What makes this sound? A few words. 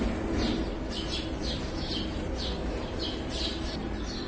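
spatula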